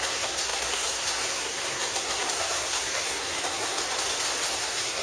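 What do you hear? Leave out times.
New York City subway train running on an elevated steel line.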